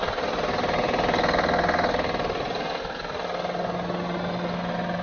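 Honda Odyssey V6 engine running with the hood open, with a knocking noise that the owner suspects comes from a failing timing belt tensioner. The engine sound swells louder about one and a half seconds in, then settles back to a steady hum.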